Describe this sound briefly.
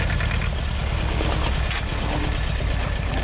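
Tractor engine running steadily close by, with a fast even firing beat, as a trailer-load of stones is hauled along a rough track. A few sharp knocks and rattles come through over it.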